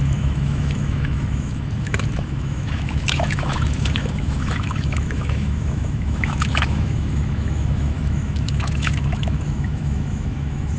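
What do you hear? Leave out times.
Hands groping and sloshing in shallow muddy water, with scattered small splashes and clicks.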